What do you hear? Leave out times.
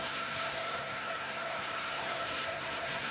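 Handheld vacuum cleaner with a brush attachment running steadily as it is worked over a fabric bench cushion to pick up dog hair: a steady motor whine over rushing air.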